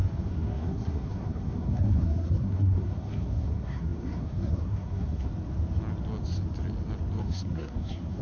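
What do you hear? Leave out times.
Road and engine noise inside a moving car's cabin: a steady low rumble.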